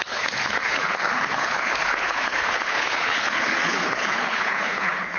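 Audience applauding, starting with a few sharp claps and dying away near the end.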